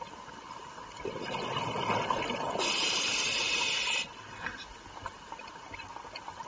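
Scuba diver breathing through a regulator underwater: a bubbling exhalation, then a sharp hiss of air from about two and a half seconds in that cuts off suddenly a second and a half later, followed by faint clicks.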